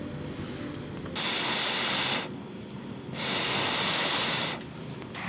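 Breaths blown through a metal fire blow pipe onto a campfire's embers: three rushes of air, the first two loud and about a second long each, the third shorter and softer near the end.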